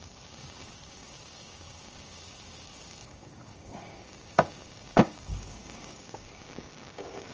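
Ribeye steak sizzling faintly and steadily on a Tuscan grill over wood-fired oven coals, fat dripping onto the embers. Two sharp knocks about four and a half seconds in.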